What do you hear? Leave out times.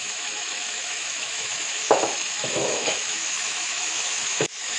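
A tablespoon of cooking oil sizzling steadily in a hot nonstick frying pan over browned chicken-marinade residue.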